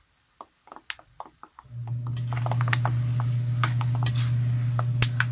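Metal spatula stirring peanuts frying in oil in a wok: scattered sharp clicks and scrapes of the spatula against the pan and the nuts. A steady low hum starts about one and a half seconds in and is the loudest sound from then on.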